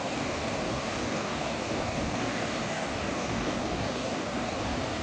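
A fast stream rushing steadily, its current surging.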